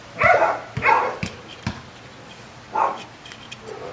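A dog barking three times in short barks, over faint small metallic clicks as nuts are worked off an engine's exhaust studs by hand.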